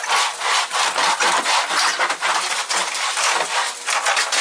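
Tall plywood shipping crate being pushed and walked across the floor, its wooden base scraping and grinding on the floor in a rough run of uneven strokes.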